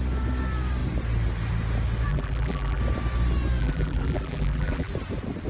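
Boat engine running steadily with a low drone, easing off about five seconds in.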